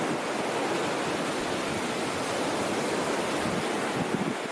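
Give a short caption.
Small waves washing onto a sandy beach in a steady rush, mixed with wind on the microphone.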